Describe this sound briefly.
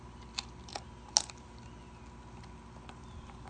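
A dog chewing a raw venison rib, with several sharp crunches of bone.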